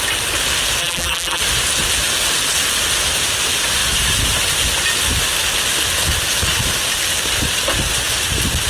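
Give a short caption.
Hail and heavy rain pelting paved ground, a dense, steady hiss, with low rumbles swelling and fading underneath now and then.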